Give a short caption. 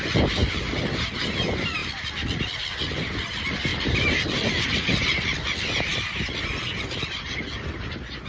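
A large flock of gulls calling continuously, many overlapping cries at once, over a steady low rumble.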